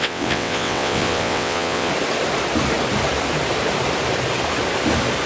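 Shallow stream water rushing steadily over rocks close by, an even, unbroken wash of sound.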